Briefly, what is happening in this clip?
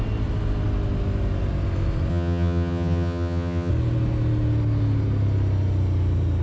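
2011 Ducati Monster 696's air-cooled L-twin engine accelerating hard, its pitch climbing in steps with short breaks at the gear changes.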